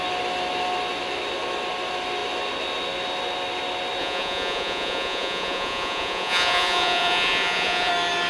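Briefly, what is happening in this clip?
Hand pull scraper scraping dried glue off a glued-up hardwood cutting board, in a series of short strokes that come in two bunches.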